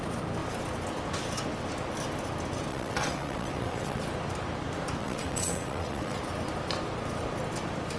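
Hand tools clicking and clinking against metal engine fittings a few times, over a steady background hum.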